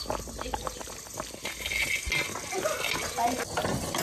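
Cooking juices bubbling in an open cast-iron Dutch oven with a whole chicken, a run of small crackles and pops with a few louder ones, and a sharp click near the end.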